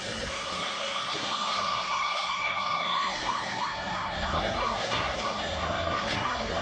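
Police car siren sounding a fast yelp, a rising sweep repeated about three times a second, starting about half a second in. A few sharp clicks come in its second half.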